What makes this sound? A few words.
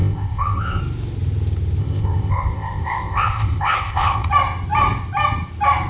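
dog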